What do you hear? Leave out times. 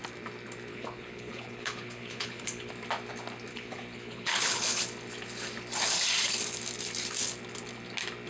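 Water bubbling up an airlift pipe driven by a small aquarium air pump and trickling steadily out into a gravel grow bed, over the pump's low steady hum.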